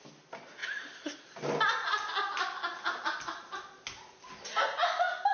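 Several people laughing, starting about half a second in, with a few sharp knocks and handling bumps among the laughter.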